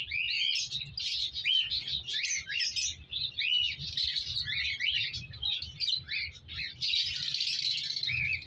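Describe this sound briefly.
A flock of cockatiels chirping and calling without pause, many short high calls overlapping into a continuous chatter.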